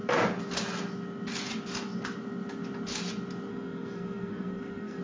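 Spatula scraping and spreading sponge batter over baking parchment on a tray: one sharp scrape about a quarter second in, then several softer scrapes and rustles. A steady hum runs underneath.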